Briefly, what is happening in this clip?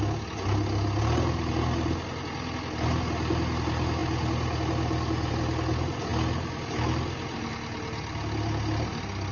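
Engine idling with a steady low hum.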